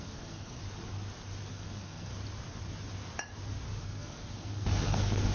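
Mixed dal-and-rice pakoras deep-frying in hot oil in a kadai: a steady sizzle. There is a single sharp click about three seconds in, and the sizzle grows louder about four and a half seconds in.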